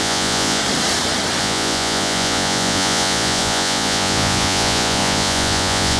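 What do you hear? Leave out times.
Fast-flowing, churning river water rushing along a stone quay wall: a steady, loud rush of turbulent water.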